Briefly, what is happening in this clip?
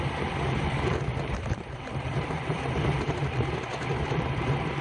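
Steady wind rush on a handlebar-mounted camera's microphone, with tyre noise from a road bike riding at about 24 mph.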